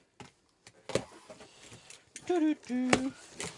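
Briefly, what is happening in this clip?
Cardboard shipping box being opened by hand: scattered scrapes, rustles and knocks as the flaps are pulled back.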